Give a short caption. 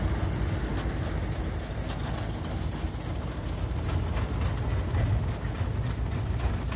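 An engine running steadily with a low hum.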